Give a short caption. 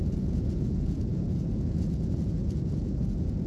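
Jet airliner's engines and wheels making a steady low rumble, heard inside the passenger cabin as the plane rolls along the runway.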